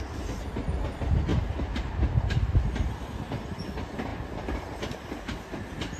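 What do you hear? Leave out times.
Southeastern electric passenger train moving through the station, with heavy low rumbles and a run of sharp wheel clicks over the rail joints.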